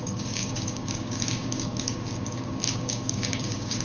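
Plastic packaging crinkling and rustling in irregular crackles as a makeup brush is worked out of its pack.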